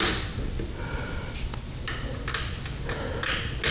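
A few faint, scattered clicks and taps of hands handling metal parts at a motorcycle's oil cooler mount.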